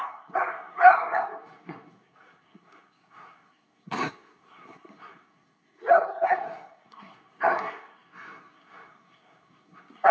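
German Shorthaired Pointer barking in short runs of one to three barks, excited play barks at a flashlight spot it is chasing. A single sharp knock comes about halfway through.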